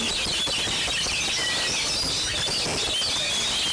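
Oriental magpie-robin singing, a run of quick high whistles and warbles among other birds, over a steady loud background din.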